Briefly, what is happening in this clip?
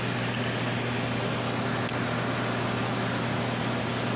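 Steady low electrical hum with an even hiss from running reef-aquarium pumps and equipment.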